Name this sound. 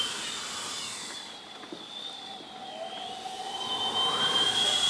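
soundscape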